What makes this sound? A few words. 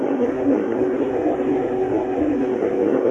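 wind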